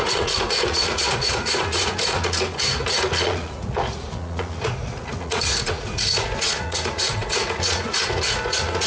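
Socket ratchet clicking in fast, even runs as it drives in the bolts of a lawnmower engine's sheet-metal air shroud. The clicking stops for about two seconds around three seconds in, then starts again.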